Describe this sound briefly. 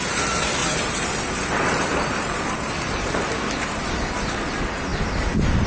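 Swarm of locusts settled on and flying over a rooftop: a steady, even hiss of many wings and bodies.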